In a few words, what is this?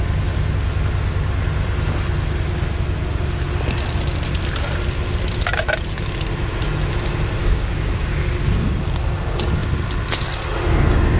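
truck engine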